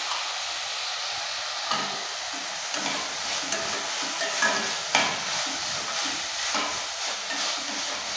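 Chopped onions sizzling in hot oil in a stainless steel kadai while a steel spoon stirs them, with scattered scrapes and clinks of the spoon against the pan, the sharpest about four and a half seconds in.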